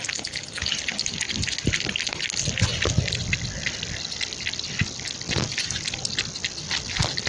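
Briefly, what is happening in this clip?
Kittens lapping milk from a bowl: a quick, irregular patter of small wet tongue clicks, with a few louder clicks.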